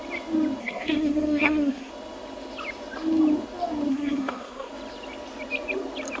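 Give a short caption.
Francolin chicks peeping faintly: short high chirps scattered all through, with short lower calls in between, over a faint steady hum.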